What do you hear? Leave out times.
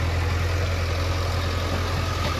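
JCB backhoe loader's diesel engine idling steadily with a constant low hum.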